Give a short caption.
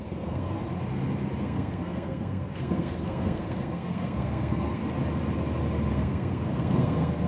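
Inside a NABI 40-SFW transit bus.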